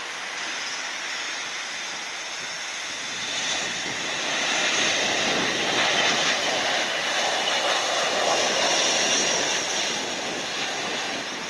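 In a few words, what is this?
jet airliner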